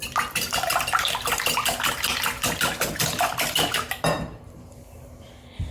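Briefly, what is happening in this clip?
Wire whisk beating raw eggs in a glass bowl.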